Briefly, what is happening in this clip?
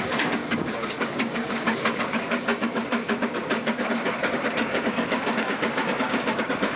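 Steam road locomotive under way, its engine beating in a rapid, even rhythm that holds steady throughout.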